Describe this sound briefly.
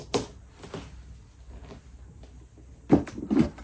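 A kitchen knife cutting into a pumpkin's rind.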